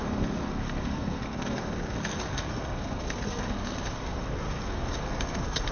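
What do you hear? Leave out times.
Steady rushing, crackly noise of a moving bicycle: wind on the microphone and tyres on the road surface.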